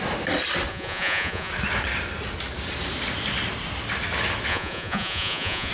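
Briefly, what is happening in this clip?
Drywall knife scraping joint compound along a metal outside corner bead: faint.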